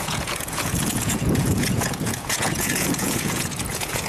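Wind rumbling on the microphone outdoors, with scattered crunches of boots on broken concrete rubble.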